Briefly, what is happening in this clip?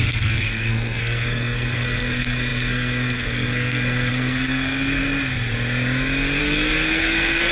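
Arctic Cat snowmobile's four-stroke engine running under way, its pitch wavering as the throttle is eased on and off.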